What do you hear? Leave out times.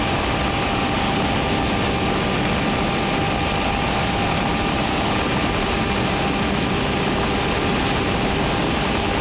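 Sport motorcycle engine running at a steady cruise, with a heavy rush of wind and road noise.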